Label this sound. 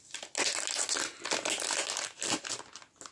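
plastic packaging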